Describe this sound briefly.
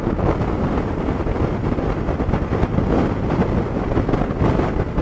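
Wind buffeting the microphone of a motorcycle-mounted camera at road speed, a steady rushing flutter with the motorcycle's running and road noise underneath.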